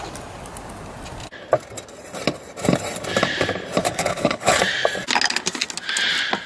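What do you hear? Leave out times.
Pink plastic straw and stick tools clicking and scraping against a clear acrylic puzzle box and rustling through a thin paper membrane as a Goffin's cockatoo pokes them in: a rapid run of sharp taps with bursts of crinkling.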